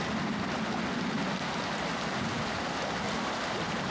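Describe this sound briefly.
Steady outdoor noise of wind and rippling lake water, with a few faint ticks.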